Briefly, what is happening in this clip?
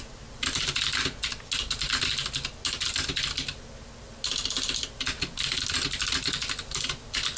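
Typing on a computer keyboard: quick runs of keystrokes in bursts.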